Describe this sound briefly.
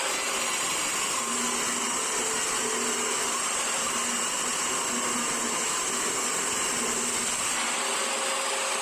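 Benchtop table saw running steadily under load, its blade ripping a thick wooden plank lengthwise. This is one of several passes to resaw it into two boards.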